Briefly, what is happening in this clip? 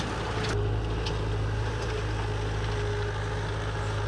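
New Holland 640 tractor's diesel engine running steadily under load as it pulls an 18-disc harrow through the soil.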